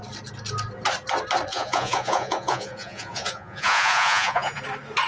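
Quick metallic clicks and knocks as a connecting rod is worked inside the piston of a small air-cooled diesel engine. About four seconds in comes a loud hiss lasting about a second, then a few more clicks.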